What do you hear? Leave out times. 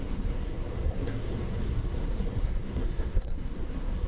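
Inside a carriage of a CAF Class 4000 diesel multiple unit, its underfloor diesel engine drones under power as the train pulls away.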